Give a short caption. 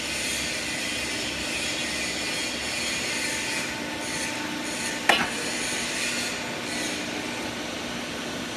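Detsch W28K-89 hydraulic pipe bending machine running through a bend: a steady hum from its hydraulic unit.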